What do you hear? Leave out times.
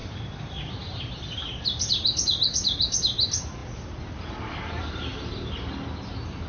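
Cinereous tit (gelatik batu) singing.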